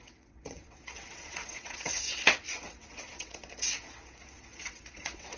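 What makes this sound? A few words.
bubble wrap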